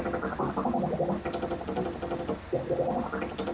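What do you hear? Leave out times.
Fast-forwarded sound of people handling paper towels over plastic cups, sped up into a rapid, high-pitched jumble with repeating quick sweeps and bursts of fast ticks.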